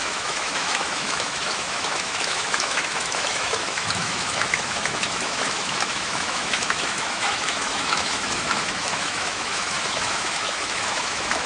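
Steady, even pattering of water drops, with many fine ticks.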